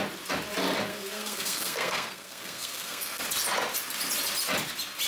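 A hot-knife foam cutter is dragged through the foam of an insulated concrete form wall. It knocks and scrapes about four times against the back of a plastic furring strip buried in the foam.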